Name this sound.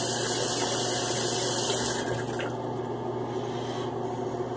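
water tap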